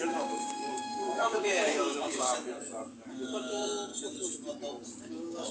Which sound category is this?
Soundscapes > Urban